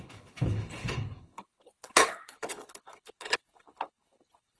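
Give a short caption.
Dull thuds and knocks of footsteps on a wooden ladder.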